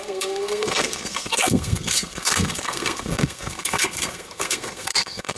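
Footsteps on concrete and scattered knocks and clatter as hands handle the sheet-metal cabinet of a top-loading washing machine.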